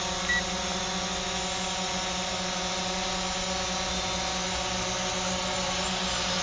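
Visuo mini quadcopter drone in flight, its small electric motors and propellers giving a steady, even hum made of several pitches.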